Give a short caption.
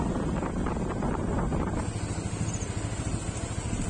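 Motor scooter running along a road, with wind rushing over the microphone.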